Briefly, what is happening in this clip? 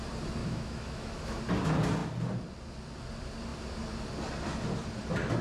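Commercial conveyor dishwasher and dish-room machinery running with a steady hum, broken by several clatters and knocks.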